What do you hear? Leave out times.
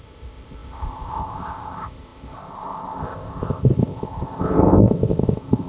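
Farm animals calling.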